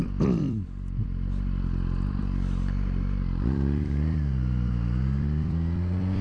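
Suzuki GSX-R1000R's inline-four engine heard from inside the rider's helmet, with wind noise. Revs fall briefly near the start, it runs low and steady through the turn, then picks up about three and a half seconds in and climbs as the bike accelerates away.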